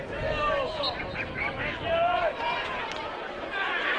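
Many voices from spectators and players calling and shouting at once, overlapping into a babble, with a short sharp click about three seconds in.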